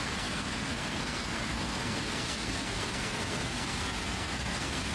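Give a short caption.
Steady hiss of rain falling on wet paving and plants.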